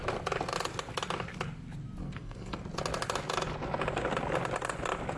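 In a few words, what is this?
toy truck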